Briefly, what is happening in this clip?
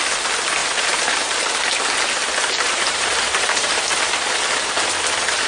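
Water running from a miniature working dollhouse faucet and splattering into the sink and over a tiny colander of toy vegetables.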